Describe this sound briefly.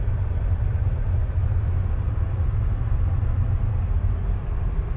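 Airbus A319 cabin noise in flight.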